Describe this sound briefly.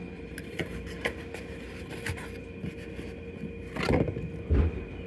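A small cardboard box being handled by hand while a DeWalt battery pack is pulled out of it. There are soft rustles and clicks of cardboard and plastic.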